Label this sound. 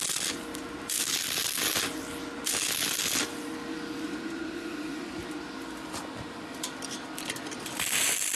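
angle grinder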